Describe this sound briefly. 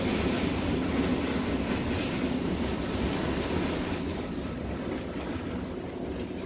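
Tatra T6B5 tram running between stops, heard from inside the passenger saloon: a steady rumble of wheels on the rails and running gear.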